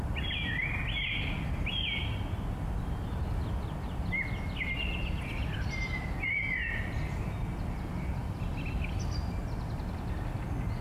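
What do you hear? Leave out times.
Birds chirping: short calls again and again, some sliding down in pitch, over a steady low rumble.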